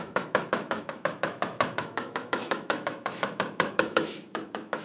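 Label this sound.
stylus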